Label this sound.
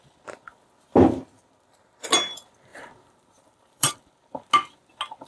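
spoon and pot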